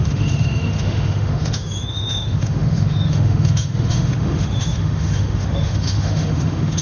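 Quick, repeated scraping strokes of a hand blade stripping the rind off a sugarcane stalk, over a steady low hum.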